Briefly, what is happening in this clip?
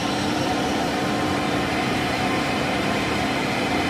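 Double-head CNC router spindles cutting a relief pattern into a board: a steady hiss of cutting with a few steady spindle tones held through.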